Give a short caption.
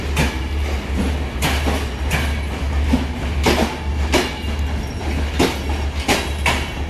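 A vehicle ride.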